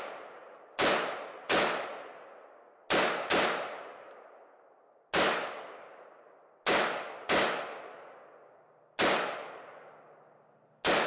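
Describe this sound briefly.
Wolf A1 piston-driven AR-15 upper (Taiwanese T91 pattern) firing 5.56 mm 55-grain Lake City ball in semi-automatic: about thirty shots at an uneven pace.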